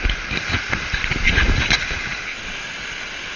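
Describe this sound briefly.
Swollen forest stream running high after heavy water, a steady rushing of water over stones.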